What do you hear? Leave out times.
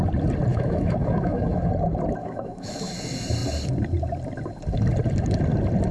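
Scuba diver breathing through a regulator underwater.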